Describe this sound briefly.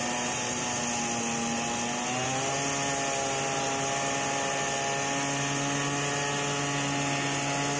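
Handheld petrol cut-off saw with a diamond blade running hard while cutting into a concrete wall, with a steady high hiss over the engine.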